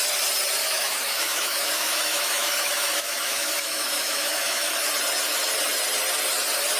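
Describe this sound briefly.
Quadcopter drone's four rotors running steadily at full thrust with a high motor whine, the drone held against the ceiling because ultrasonic pulses are jamming its ultrasonic altitude sensor.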